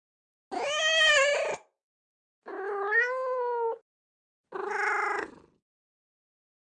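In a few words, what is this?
cat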